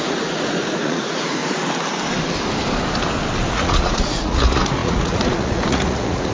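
Surf breaking against a rocky shore, with wind on the microphone: a steady rushing noise, with a low rumble coming in about two seconds in. From about three and a half seconds in, several short sharp knocks and scrapes sound over it.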